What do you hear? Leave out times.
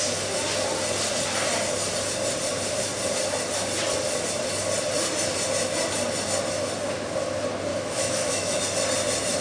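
Electric potter's wheel running with a steady hum at a constant pitch, while hands rub and shape wet clay on the spinning wheel head.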